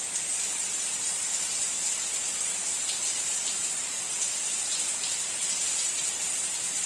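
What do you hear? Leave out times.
Steady rain falling: an even, unbroken hiss of drops, bright and high, that holds at one level throughout.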